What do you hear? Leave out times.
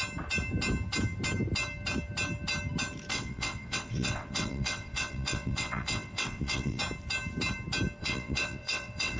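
A bell ringing in fast, even strikes over the low rumble of a train.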